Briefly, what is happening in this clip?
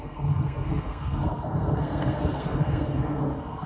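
A moving car's engine and road noise heard from inside the cabin: a steady low rumble.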